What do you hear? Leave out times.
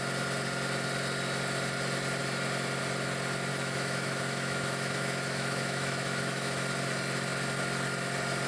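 Quincy QT-54 two-stage air compressor, cast-iron V-twin pump belt-driven by a 5 hp electric motor, running steadily. An even mechanical drone that holds the same pace and level throughout.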